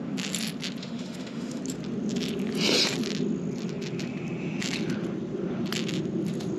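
Metal fishing pliers unhooking a hard-plastic lure's treble hooks from a small perch: scattered clicks and scrapes of metal on hook and lure, the loudest a sharp click about two and a half seconds in.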